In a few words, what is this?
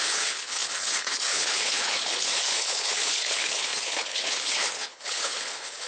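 rustling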